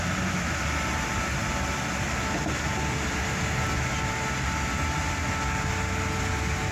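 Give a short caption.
Lexus LX470's 4.7-litre V8 running at low revs as the SUV crawls over rocks, a steady low hum.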